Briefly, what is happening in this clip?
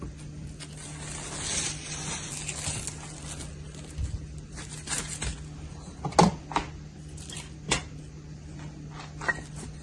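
Plastic cling film being peeled off rolled-out tart dough and handled, crinkling and crackling.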